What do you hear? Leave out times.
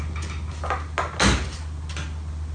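Three short knocks and clatters of parts and tools being handled on a workbench.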